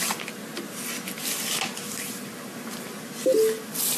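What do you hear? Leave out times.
A sheet of vellum paper being folded and smoothed by hand on a wooden tabletop: a series of short, soft paper swishes and rustles.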